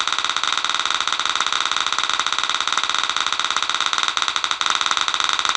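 3Shape TRIOS intraoral scanning software's scanning sound: a steady, rapidly pulsing buzz of about ten pulses a second that plays while the scanner is capturing data, cutting off abruptly near the end when scanning stops.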